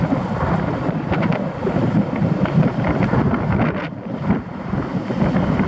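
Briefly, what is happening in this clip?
Wind buffeting the microphone of a camera on the roof of a moving car: a loud, dense rush of air that rises and falls, heaviest in the low range.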